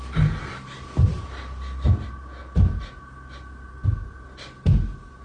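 Heavy footsteps climbing a wooden staircase, heard from an upstairs bedroom through a phone's microphone. They come as about eight dull thumps at a slow, even pace, a little over one a second, with a short pause about halfway, over a steady hum.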